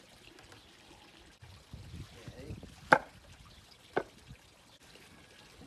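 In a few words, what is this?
post setting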